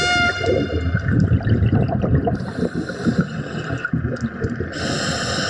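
Underwater ambience heard through a camera housing: a muffled, irregular rumble and crackle of moving water. A short glittering chime sounds at the start, and two brief hissing bursts come around the middle.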